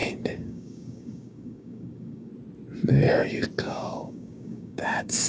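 A man's close-miked breathy whispering in three short bursts: at the start, about two and a half seconds in, and near the end. The middle burst is the loudest, with a low hum of voice in it, and a few small mouth clicks fall between.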